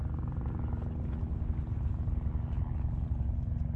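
A steady low engine drone with a fast, even pulsing, growing slightly louder.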